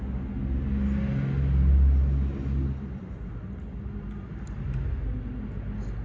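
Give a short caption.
Road traffic rumbling past outside.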